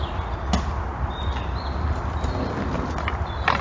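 Steady outdoor background with a few faint bird chirps; near the end a mountain bike rolls past close by on a dirt trail, a quick run of clattering clicks from it.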